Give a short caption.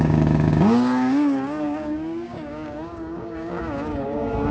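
Drag-racing motorcycles on the starting line: two quick revs.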